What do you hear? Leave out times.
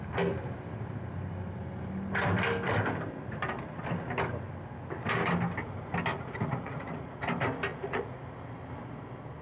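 Hydraulic excavator at work.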